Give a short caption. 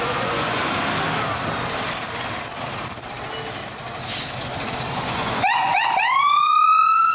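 Fire engine siren wailing.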